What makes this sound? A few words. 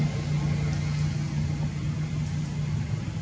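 hum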